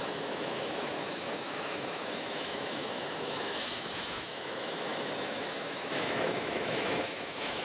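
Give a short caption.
Oxy-fuel torch flame hissing steadily as it heats a piece of steel in a vise to red heat for bending.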